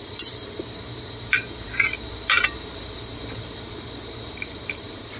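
Metal fork clinking and scraping against a plate while eating, a few sharp clinks in the first three seconds.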